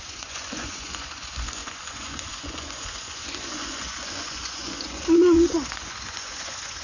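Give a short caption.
Meat sizzling on a wire grill rack over glowing charcoal: a steady faint hiss with small ticks.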